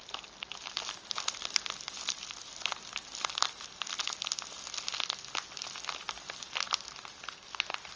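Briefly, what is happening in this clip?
A brush in its packaging being handled and squeezed close up, the packaging crinkling in a dense, unbroken run of small crackles.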